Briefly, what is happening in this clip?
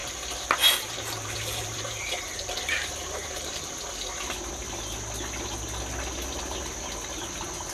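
A cleaver slicing carrot and potato on a round wooden chopping board.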